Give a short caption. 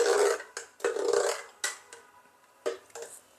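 A long metal spoon stirring mango sharbat in a glass jug.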